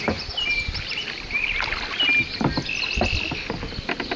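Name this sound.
kayak paddling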